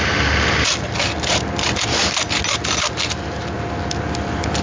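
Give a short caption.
Irregular sharp metallic clicks and clinks as the outer aluminium strands of a steel-cored conductor are trimmed away by hand to bare the steel core, over a steady low hum.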